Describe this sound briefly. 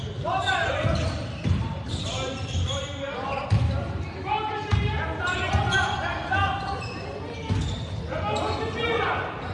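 A basketball game in a large sports hall: the ball bouncing on the wooden court and shoes on the floor, with players and spectators calling out almost all the way through.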